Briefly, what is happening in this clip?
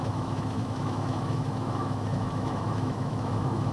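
Steady low drone of a box truck's engine and road noise inside the cab at highway speed.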